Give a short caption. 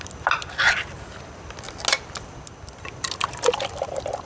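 Sharp metal clicks and clinks of a small military-style can opener working around the rims of steel food cans, with cans knocking on the wooden table. Canned kidney beans are poured into a cast iron Dutch oven.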